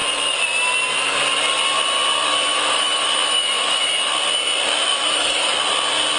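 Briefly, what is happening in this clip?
Milwaukee 5540 sander/polisher running with a foam power pad, sanding the fiberglass surface of a surfboard: a steady motor whine over the rubbing of the pad.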